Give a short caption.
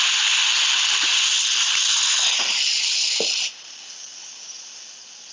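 Airbrush spraying paint onto a canvas.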